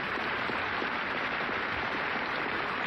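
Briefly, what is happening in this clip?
A large audience applauding in a long, steady ovation.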